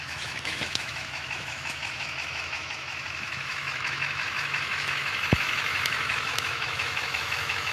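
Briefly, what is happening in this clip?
Ford F-250 pickup's engine running as it crawls past towing a fifth-wheel travel trailer, with tyres crunching and popping over gravel and rocks. It grows louder as the truck comes alongside.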